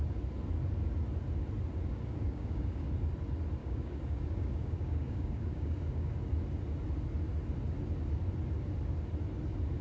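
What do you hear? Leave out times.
Steady low rumble of road and engine noise heard inside a moving vehicle's cabin.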